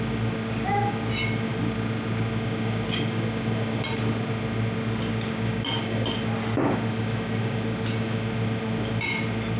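Dishes and cutlery on the table clinking and knocking now and then, about seven short sounds, the loudest about six and a half seconds in, over a steady low hum.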